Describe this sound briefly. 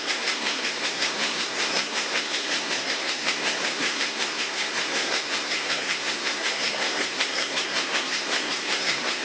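The engine of a 12-25 Townsend antique tractor running steadily.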